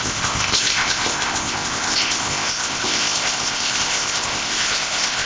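Marinated chicken pieces sizzling and crackling as they deep-fry in hot oil, with more pieces dropped in one by one so the sizzle builds slightly.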